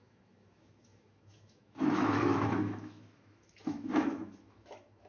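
Water scooped with a plastic dipper from a tub and poured into a bucket: one splashing pour of about a second, then two shorter splashes.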